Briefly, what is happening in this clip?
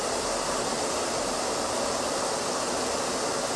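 Steady rushing noise of an aircraft in flight, airflow and engine noise as heard aboard the filming aircraft, even and unchanging throughout.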